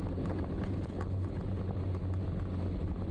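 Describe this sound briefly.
Nissan DR30 Skyline RS Turbo's FJ20ET turbocharged four-cylinder engine running under way at a fairly steady speed.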